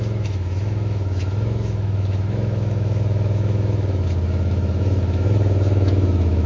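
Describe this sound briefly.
ATV engine running as it pushes snow with a front-mounted plough blade.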